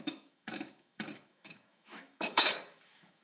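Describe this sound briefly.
Metal tools and pots clinking, knocking and scraping around a wood-fired bread oven.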